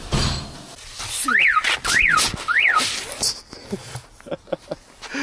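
A low knock, then three short whistle-like notes, each sliding up in pitch and back down.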